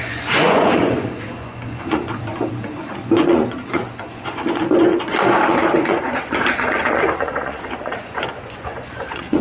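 Knocks and rustling as power-supply cables and their plastic connector are handled inside a metal desktop computer case, the loudest knock about half a second in, with a few lighter ones after.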